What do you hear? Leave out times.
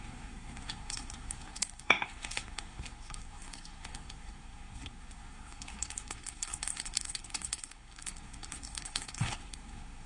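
Light clinks and ticks of glassware.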